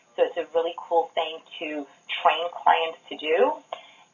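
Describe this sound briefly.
A person talking steadily over a telephone line, the voice thin and narrow-band.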